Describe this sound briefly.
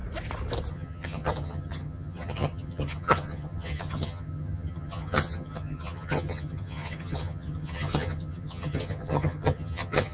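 Pages of a thick photo book being turned by hand: scattered paper rustles, soft flicks and small taps throughout, over a faint steady low hum.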